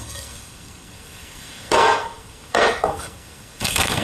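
A Todd English pot being handled and set down on a Copper Chef induction cooktop: two sharp metallic knocks with brief ringing, about two and nearly three seconds in, then a short clatter near the end.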